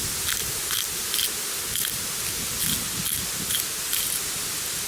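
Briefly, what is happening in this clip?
Hand spice mill being twisted over a steak to season it.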